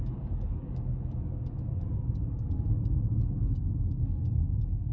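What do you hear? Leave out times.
Steady road and engine rumble inside a moving car's cabin, picked up by a phone on the dashboard.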